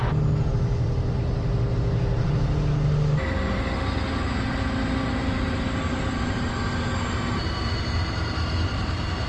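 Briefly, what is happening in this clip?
Peterbilt semi truck's diesel engine running, in several cut-together clips of idling and driving.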